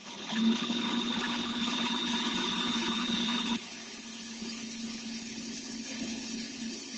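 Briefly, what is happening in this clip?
Large commercial cotton candy machine switched on with its head loaded with sugar.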